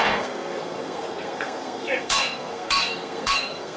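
Blacksmith's hammer striking red-hot iron on an anvil. One heavy blow comes first, then about two seconds in four ringing strikes a little over half a second apart.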